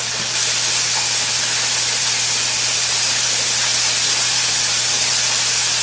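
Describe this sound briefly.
Flour-dredged pork chops frying in hot oil in a skillet: a steady, even sizzle.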